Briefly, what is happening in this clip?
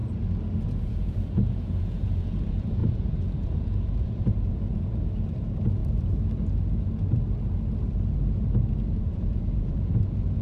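Steady low rumble of a car's engine and tyres heard from inside the cabin on a wet road.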